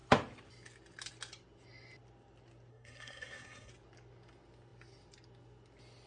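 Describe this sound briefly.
A utility knife cuts open duct tape and a plastic bag around a cooked chicken breast on a ceramic plate.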